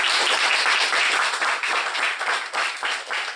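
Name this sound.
audience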